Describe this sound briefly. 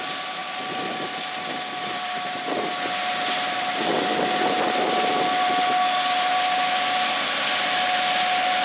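Gleaner S78 combine harvester running while cutting wheat.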